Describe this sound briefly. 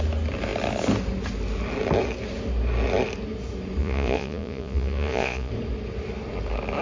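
A person chewing a mouthful of dry Maizena cornstarch.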